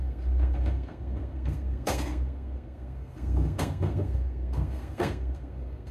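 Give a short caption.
Plastic housing of a CNY portable embroidery machine knocking and clattering on a wooden workbench as it is handled and stood upright, with a handful of separate sharp knocks.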